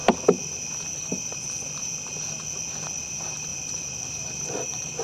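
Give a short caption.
Steady chorus of night insects chirping continuously, with scattered faint clicks as whitetail bucks feed from plastic bowls.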